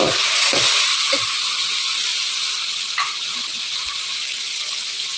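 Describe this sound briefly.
Onions, whole spices and ginger-garlic-chilli paste sizzling steadily in ghee in a kadai, a splash of water just added.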